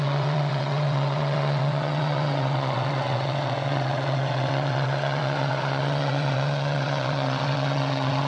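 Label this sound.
tractor engine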